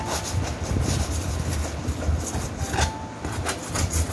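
Metal palette knife scraping and smearing thick acrylic paint across a stretched canvas in a series of short strokes, over a steady low hum.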